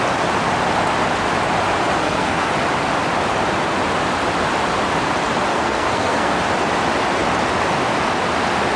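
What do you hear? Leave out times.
The Adige river in flood, its swollen water rushing past in a steady, even noise.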